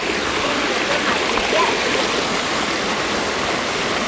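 Shallow river running over rocks: a steady rush of flowing water.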